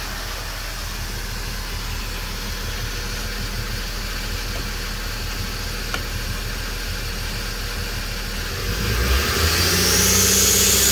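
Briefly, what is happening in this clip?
Hyundai SeasAll S270 marine diesel engine idling at about 800 rpm.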